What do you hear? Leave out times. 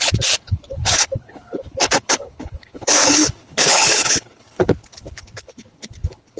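Scattered clicks and knocks of a cordless drill and hand tools being handled on a car's body.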